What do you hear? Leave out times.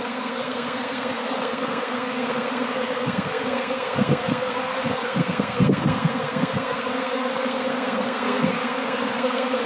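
Steady hum of many flying insects swarming in the air together, a continuous buzzing drone with no break. A few soft low bumps come through.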